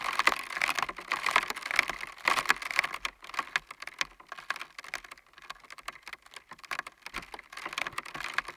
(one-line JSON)
{"title": "Lithuania, Utena, on the first ice", "date": "2011-12-28 15:30:00", "description": "The first ice on the shore of the lake. Its about 1-2 milimetres thin and acts as good membrane. Ive placed contact microphones on it to record subtle movements in water.", "latitude": "55.52", "longitude": "25.63", "altitude": "127", "timezone": "Europe/Vilnius"}